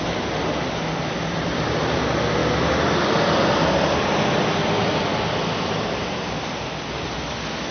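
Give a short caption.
Rainy city street: a steady hiss of rain and tyres on wet pavement, with traffic passing.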